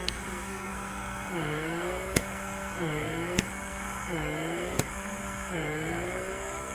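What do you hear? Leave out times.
Blackhead vacuum pore cleaner running with a steady electric motor hum.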